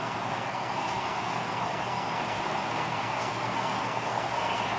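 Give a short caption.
Fire apparatus engine running steadily.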